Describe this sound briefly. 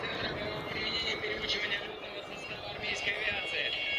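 Four military helicopters flying over in formation, their rotor and engine noise heard from the ground, mixed with indistinct voices.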